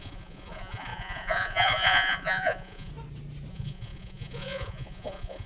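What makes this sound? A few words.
rooster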